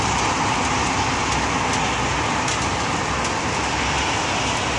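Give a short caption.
Steady hiss of distant road traffic across a city, with a few sharp clicks late on.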